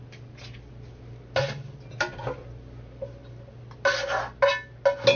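A metal spoon scraping and knocking against a stainless steel saucepan as bread stuffing is scraped out of it into a glass bowl. A few soft scrapes come first, then, about four seconds in, a quick run of loud metallic clanks as the pan is tipped and scraped out.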